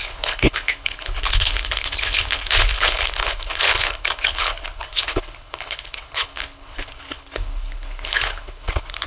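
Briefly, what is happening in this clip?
Foil-and-plastic trading card pack wrappers crinkling and tearing as the packs are ripped open by hand, in irregular bursts with short pauses between.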